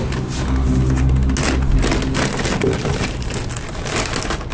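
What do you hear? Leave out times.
Clear plastic packaging bag crinkling and rustling as it is handled and opened to take out a cut-out decoration.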